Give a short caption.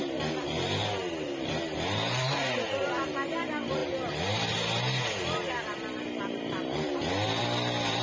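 Chainsaw working through teak wood.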